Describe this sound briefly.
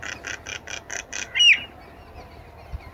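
Birds chirping faintly.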